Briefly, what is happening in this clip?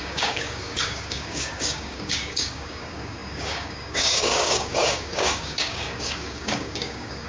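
A person slurping instant cup noodles and chewing close to the microphone.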